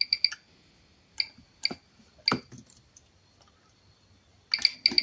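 Ticking of a mechanical watch movement, a Miyota 9015, picked up by a timegrapher microphone: fast, even ticks about eight a second. The ticking stops about half a second in as the watch is lifted off, a few handling clicks and knocks follow, and fast ticking starts again near the end as the next watch is set on the stand.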